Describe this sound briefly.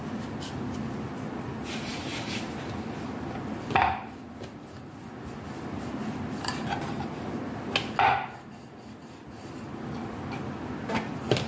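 Rolling pin rubbing back and forth over wheat-flour dough on a wooden rolling board as thin chapatis are rolled out, a steady rubbing broken by a few sharp knocks.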